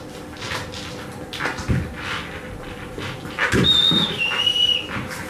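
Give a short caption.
A two-note recall whistle for a dog, a steady high note stepping down to a slightly lower one.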